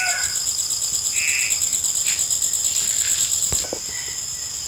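Insects chirping in a steady, high, finely pulsing chorus, with a brief bird call about one and a half seconds in and a single sharp knock late on.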